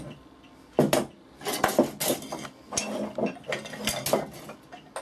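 Steel hand tools, chisels among them, clinking and knocking against each other and the wooden workbench as they are picked up and put down: a string of separate sharp clicks and knocks with short pauses between.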